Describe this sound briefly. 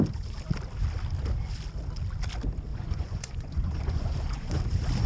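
Wind buffeting the microphone with a steady low rumble, over the splash and drip of a kayak paddle dipping into calm water and lifting out, with a few sharp drips or splashes.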